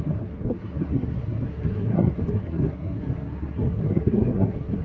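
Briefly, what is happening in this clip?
Narrowboat's inboard diesel engine running steadily under way.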